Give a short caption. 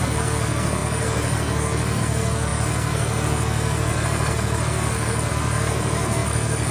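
Steady drone of a mobile car shell baler's engine-driven hydraulic power unit running while its grab crane handles scrap car bodies.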